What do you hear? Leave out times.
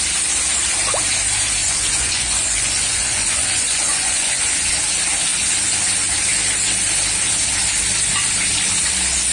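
Steady gushing of water at a concrete catfish pond, with the surface stirred by crowded catfish.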